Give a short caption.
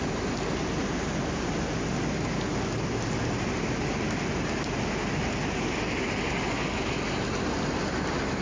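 Steady rushing hiss of rain under a thunderstorm, swelling slightly now and then, with a few faint ticks.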